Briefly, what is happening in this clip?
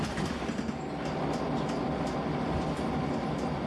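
Scania L94UB single-deck bus's diesel engine and ZF automatic gearbox pulling the bus along, heard from inside the passenger saloon, with frequent knocks and rattles from the body and fittings. The engine sounds a bit rough.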